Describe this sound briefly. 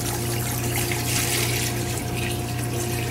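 Water pouring in a steady stream from a plastic measuring jug into a large stainless steel stockpot.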